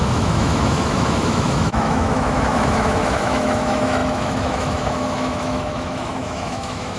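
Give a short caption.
John Deere combine harvesting corn close by, its engine and threshing machinery running steadily.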